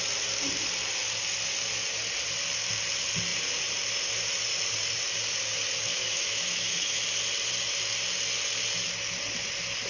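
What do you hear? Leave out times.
Small brushed DC motors whirring steadily at speed.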